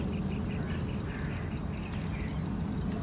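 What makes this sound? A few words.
forest ambience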